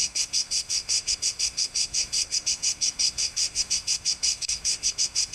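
Cricket chirping in a steady, even rhythm of short high-pitched pulses, about seven a second.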